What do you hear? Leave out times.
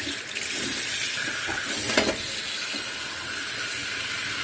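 Kitchen tap running steadily into a mesh strainer full of meat pieces in a stainless-steel sink, the water splashing as the pieces are turned under the stream by hand.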